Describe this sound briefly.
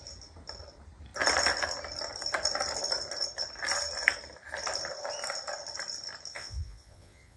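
Plastic balls rolling and rattling around the tracks of a stacked plastic ball-tower cat toy as kittens bat at them, in several bursts with a steady high whir.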